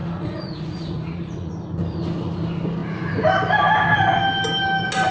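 A rooster crowing once: a single long call lasting about two seconds, starting about three seconds in and cutting off near the end. Faint bird chirps come before it.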